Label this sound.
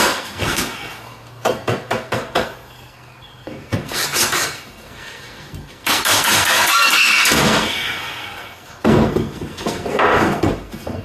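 cordless drill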